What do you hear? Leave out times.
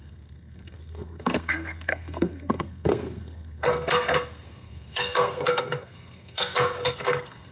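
Oil pouring from a large plastic jug into the hopper of a bottle-filling machine.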